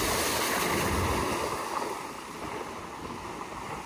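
Land Rover Discovery 5 driving past through standing water and mud, its tyres splashing with a low rumble underneath. It is loudest in the first second and a half, then fades as the car pulls away.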